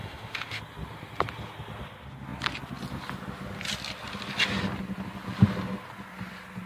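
Handling noise from a handheld phone camera: scattered light clicks and rustles over a faint steady low hum. The sharpest click comes just after five and a half seconds in.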